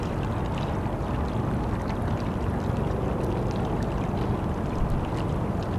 Under Langevin Bridge, Calgary, AB, Canada - Bow River
The river was partially frozen so like the idiot i am, i sat on the rocks and placed the recorder on the ice. Weird night river. Also, I thought someone was behind me the entire time I was there, but there were only geese.
Zoom H4N Recorder